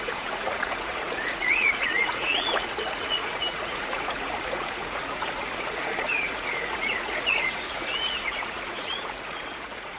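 Small woodland stream pouring over rocks in little cascades, a steady rush of water, with a bird singing short warbling phrases twice over it. The sound fades out near the end.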